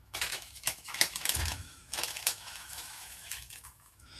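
Crinkling and rustling of a packet of paper die-cuts being handled, with a few sharp crackles at irregular intervals.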